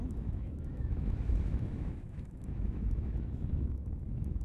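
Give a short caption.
Wind rushing over the microphone of a camera on a paraglider in flight: a loud, low, steady rumble that swells and eases in gusts.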